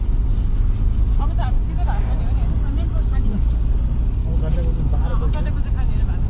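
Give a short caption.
A motor vehicle's engine running steadily under a heavy, constant low road rumble, with voices speaking briefly now and then.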